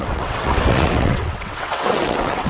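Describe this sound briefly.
Wind buffeting the microphone over rushing river water.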